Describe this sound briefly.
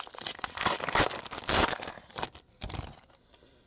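Crinkling and tearing of a baseball card pack's wrapper being opened.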